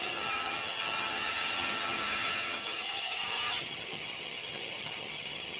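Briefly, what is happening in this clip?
Table saw ripping a long wooden board lengthwise.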